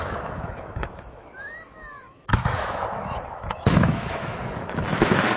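Aerial firework shells bursting overhead: about four sharp booms a second or so apart, each trailing off in a rolling, echoing rumble.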